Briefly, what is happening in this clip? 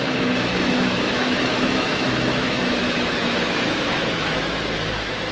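Lifted Jeep's engine running steadily at low speed as it crawls forward, its pitch stepping slightly up and down.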